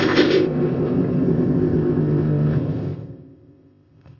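Wood lathe turning a wooden fishing-rod grip blank: a turning tool cuts the spinning wood with a coarse scraping hiss for the first moment, then only the lathe's motor hum is left. About three seconds in the lathe is switched off and winds down to quiet, with one light click near the end.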